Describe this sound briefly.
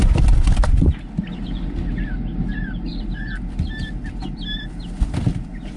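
Young tuxedo Coturnix quail peeping with many short, high chirps, with scattered light clicks.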